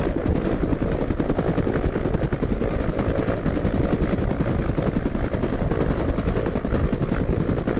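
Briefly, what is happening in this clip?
Bell UH-1 Huey helicopter close by, its two-bladed main rotor beating in a rapid, steady slap over the engine as it hovers in and settles onto its skids.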